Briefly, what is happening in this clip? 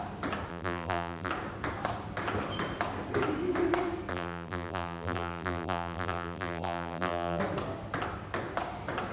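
Table tennis ball clicking off rubber paddles and the tabletop in a continuous forehand-to-forehand drill: a fast, even run of sharp hits with no break.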